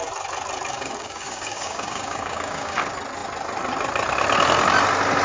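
Tractor engine running at idle, a steady low chugging that grows louder about three and a half seconds in.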